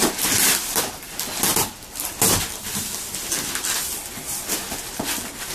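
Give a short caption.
Cardboard box and packing tape being cut and torn open by hand: irregular rips, scrapes and rustling of cardboard, with a few sharper, louder tears.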